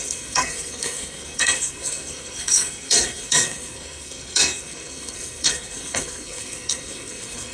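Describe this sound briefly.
Metal tongs clacking against a metal pot as chicken pieces are turned while they brown, about a dozen irregular sharp clicks over a faint sizzle.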